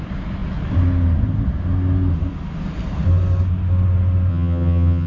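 VW Touareg V10 TDI diesel engine running at low revs as the SUV crawls down a steep, muddy slope: a steady low hum that fades out briefly a few times, with a short rush of hiss about two and a half seconds in.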